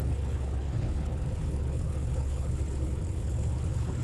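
Boat engine running with a steady low drone, an even hiss of wind and water over it.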